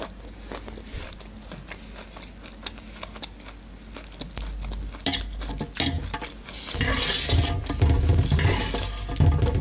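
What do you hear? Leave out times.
Metal fork scraping and clinking on a metal serving tray as canned sweet corn kernels are scooped up, with close-miked chewing of the corn. The clatter comes in bursts.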